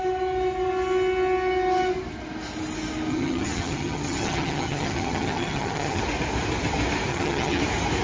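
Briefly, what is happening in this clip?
Recorded train sound: a train running with a continuous rumble.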